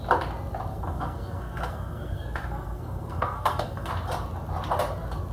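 Plastic water bottle crinkling and clicking in scattered short sounds as a man drinks from it, over a steady low hum.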